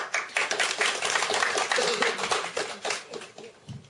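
Small audience applauding in a small room: dense clapping that starts abruptly and dies away near the end.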